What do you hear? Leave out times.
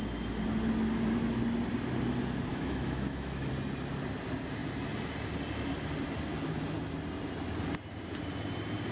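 Jet airliner engines running, a steady hum with thin high whines that slowly rise in pitch.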